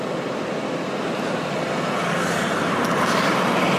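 Road traffic on a bridge, a steady noise of passing vehicles that grows slowly louder as one draws nearer.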